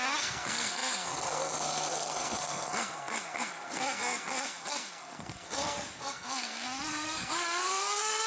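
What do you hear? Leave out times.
Kyosho MP9 TKI3 1/8-scale nitro buggy engine revving up and down in quick bursts as the car is driven.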